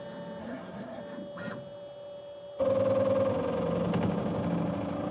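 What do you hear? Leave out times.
Bambu Lab P1S 3D printer running its self-test.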